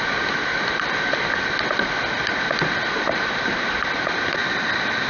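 Steady rush of river water pouring over a low rock ledge, with a dozen or so sharp, irregular ticks.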